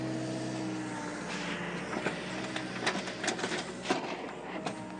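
Excavator engine running with a steady hum that fades about a second in and comes back near the end; in between, a series of sharp clicks and knocks.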